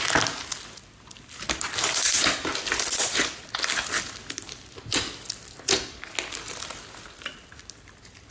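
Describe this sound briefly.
Glossy slime full of foam beads and glitter being kneaded and squished by hand, giving runs of many small squishy pops and clicks.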